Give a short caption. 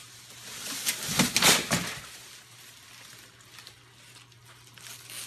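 Bubble wrap and plastic packaging rustling and crinkling as a wrapped motor unit is handled and lifted out of a cardboard box.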